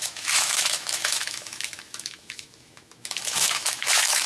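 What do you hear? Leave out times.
Small plastic bags of diamond painting drills crinkling as they are picked up and handled.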